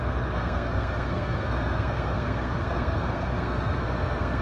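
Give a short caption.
Fire truck's diesel engine running steadily as a low, even drone, as it does while powering the aerial ladder.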